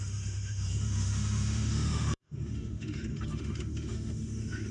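Car engine and tyres on a dirt track heard from inside the cabin: a steady low rumble. The sound cuts out for a moment about two seconds in, then resumes.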